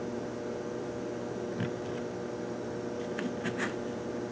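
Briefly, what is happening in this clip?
Small parts of a Mercury outboard impulse fuel pump clicking and clacking as they are handled and set down on the workbench: a few light clicks scattered through.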